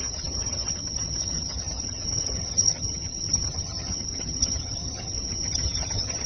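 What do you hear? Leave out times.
Hayashi-no-umaoi katydid (Hexacentrus unicolor) singing its drawn-out 'suiii-chon' call.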